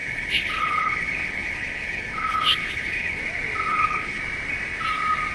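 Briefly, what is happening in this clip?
Tropical-forest ambience.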